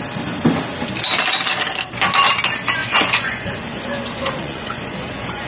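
Ice cubes and a metal spoon clinking against a tall glass as an iced americano is stirred: a quick run of bright clinks starting about half a second in and lasting about two seconds.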